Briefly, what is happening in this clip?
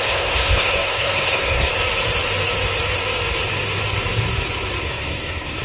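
Compressed air hissing out of a three-stack pneumatic air-bag jack as it is released and the car's rear settles onto its freshly installed coil springs.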